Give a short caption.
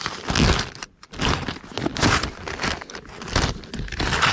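Rummaging through a zippered tool bag.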